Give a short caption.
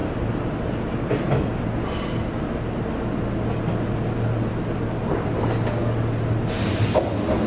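Kintetsu electric train moving through the station with a steady low hum.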